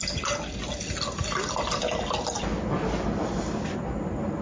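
White wine poured from a bottle into a large glass wine glass, splashing and gurgling for about the first three seconds as the glass fills, then fading to quiet.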